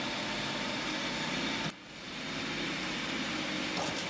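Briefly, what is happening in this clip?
Electric gearmotor of a sawmill log deck's feed drive running with a steady whine and hum, switched from a pendant control.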